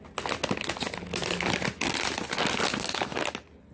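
Plastic chip bag of Deep River Snacks crinkling as it is handled in the hand, in a dense irregular crackle that stops shortly before the end.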